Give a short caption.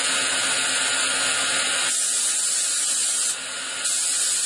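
Multi-spindle CNC machine cutting a brass workpiece: a steady whine of spindles and cutting noise.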